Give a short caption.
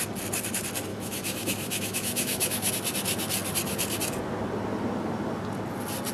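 A small brush scrubbing grime off the aluminium crankcase of a 1958 Harley-Davidson Sportster engine, in quick strokes that come in bouts with short pauses.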